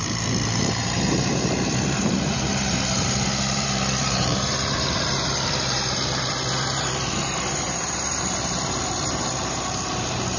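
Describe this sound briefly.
Kubota tractor's diesel engine running steadily under load while pulling a disc plough through dry soil.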